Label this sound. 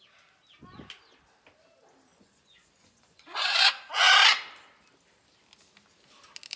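macaw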